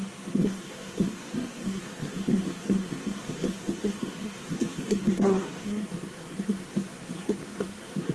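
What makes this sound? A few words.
handling noise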